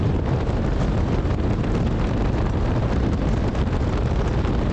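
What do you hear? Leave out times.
Loud, steady rush of wind buffeting the camera microphone at an aircraft's open jump door and in skydiving freefall.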